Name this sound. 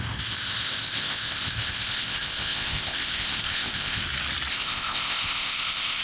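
frying steak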